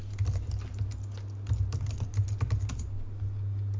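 Typing on a computer keyboard: a quick run of key clicks that stops about three seconds in, over a steady low hum.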